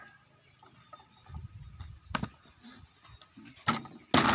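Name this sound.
rooster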